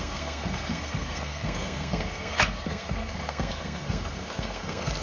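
Leeks and tofu sizzling in a steel wok while a metal spatula stirs them, with two sharp clinks of the spatula against the wok, about two and a half seconds in and near the end.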